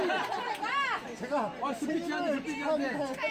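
Several excited voices talking, laughing and calling out over one another, with a high voice squealing up and down about half a second in.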